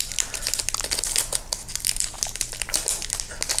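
Clear plastic wrapping and adhesive tape around a stack of trading cards crinkling and crackling in a run of short, irregular crackles as fingers pick and peel at the tape. The tape is sticking and will not lift cleanly.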